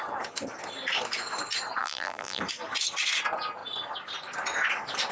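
Irregular metal clinks and scrapes of a spatula and slotted spoon against a wide frying pan, over a faint sizzle of kheta puri frying in oil.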